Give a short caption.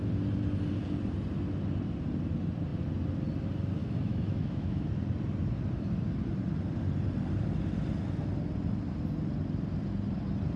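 Distant low rumble of a Boeing 737-800's CFM56-7B jet engines as it climbs away.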